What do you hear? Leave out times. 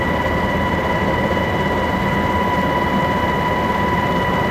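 Helicopter heard from aboard while it hovers: a loud, steady rotor and engine noise with a high turbine whine held at one pitch.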